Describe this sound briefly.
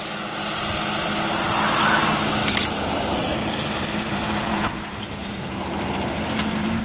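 John Deere 7930 tractor's six-cylinder diesel engine pulling hard as it drags a subsoiler through dry ground, with a steady engine note.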